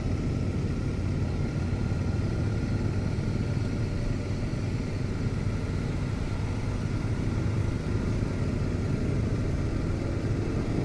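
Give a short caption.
Royal Enfield Super Meteor 650's parallel-twin engine running steadily at riding speed, heard from the saddle among a convoy of other motorcycles.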